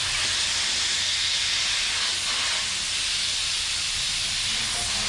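Compressed air hissing steadily out of the A7009 air compressor system as its pressure is bled down from about 8 kg/cm². The hiss is loud and even throughout.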